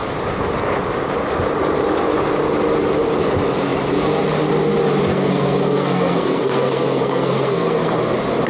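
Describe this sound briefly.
Outboard engines on center console boats running fast past the jetty, a steady drone that swells and fades several times as boats go by one after another. Waves, wake wash and wind on the microphone run underneath.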